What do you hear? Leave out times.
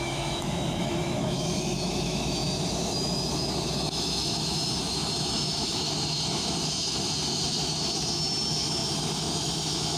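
Airliner's jet engines heard inside the cabin while the plane taxis.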